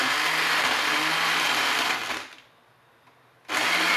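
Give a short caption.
Countertop electric blender running as it blends peaches, banana, milk and crushed ice into a smoothie.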